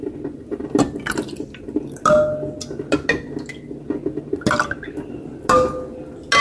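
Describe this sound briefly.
Spoon stirring a drink in a drinking glass, clinking irregularly against the glass.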